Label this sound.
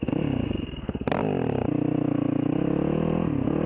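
motorcycle engine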